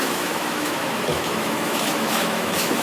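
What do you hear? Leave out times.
Soft rustling and light taps of paper and plastic packaging being handled: a handful of short, faint crinkles.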